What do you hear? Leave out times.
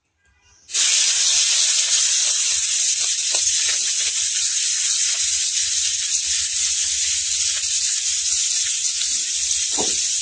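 Sliced onions and green chillies sizzling in hot oil in an aluminium pot.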